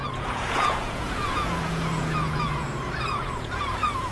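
A flock of birds calling, with many short, downward-sliding calls overlapping without a break, over a low steady hum.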